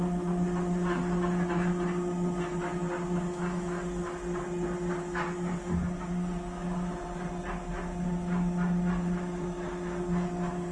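Stepper motors of an Ooznest WorkBee CNC machine driving the gantry and carriage as the machine homes: a steady, even-pitched hum.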